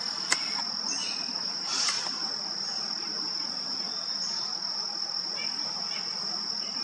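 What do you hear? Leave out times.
Steady high-pitched insect drone.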